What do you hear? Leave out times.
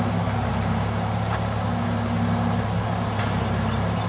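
Construction machinery engine running with a steady low drone.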